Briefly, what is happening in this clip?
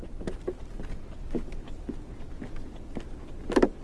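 Footsteps on a wooden duckboard path.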